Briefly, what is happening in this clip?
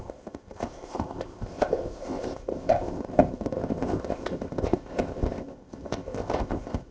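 Thick printed cardboard panels being folded and handled: irregular scrapes, rubs and small taps.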